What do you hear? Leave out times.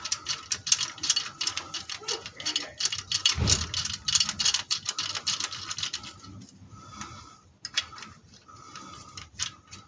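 Steel rocker arms, bridge and bolts clinking as they are set onto the Jeep 4.0's cylinder head.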